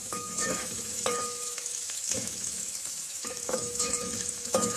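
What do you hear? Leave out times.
Sliced onions frying in ghee in a metal pot, sizzling steadily, while a spoon stirs and scrapes them, its knocks against the pot ringing briefly several times.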